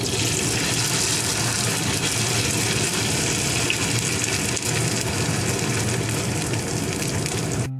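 Kakiage batter of carrot, onion and cherry blossoms frying in hot oil in a frying pan: a steady sizzling hiss that cuts off abruptly near the end.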